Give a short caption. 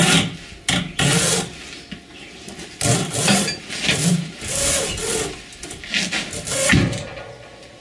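A run of uneven, rough scraping strokes: a hand blade scraping old red rubber packing and rust off a cast-iron steam-pipe flange.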